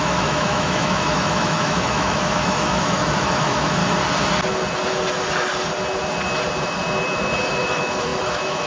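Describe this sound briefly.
Vacuum cleaner running steadily, its hose sucking dust off a refrigerator condenser coil as it is brushed.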